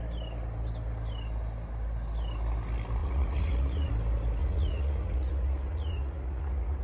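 A small bird repeating a short chirp that slides downward, about once or twice a second: the alarm call of a bird guarding its nest in the stacked traps. A steady low rumble like an engine running runs underneath and is the loudest sound.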